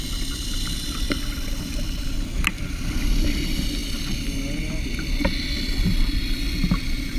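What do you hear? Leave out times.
Underwater sound picked up by a submerged camera.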